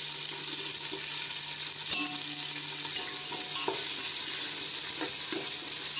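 Sliced onions, garlic and fenugreek leaves sizzling in hot oil in an aluminium pot, stirred with a metal ladle that knocks against the pot about two seconds in and lightly a few times after.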